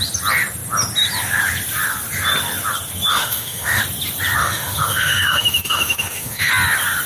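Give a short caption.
Birds calling throughout: crows cawing among quick series of high chirps and short trills from smaller birds.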